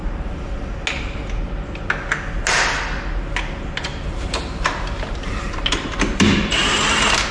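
Hand tools clicking and clinking on the metal front wheel hub of a Fendt 724 tractor: irregular sharp metallic taps, some ringing briefly, coming closer together about five and a half seconds in.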